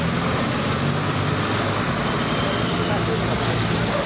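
Vehicle engines running with a steady low hum, under a continuous hiss and people's voices in the background.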